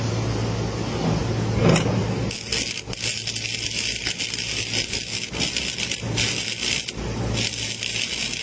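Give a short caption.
Electric arc welding on the metal underside of a reefer container's gooseneck tunnel.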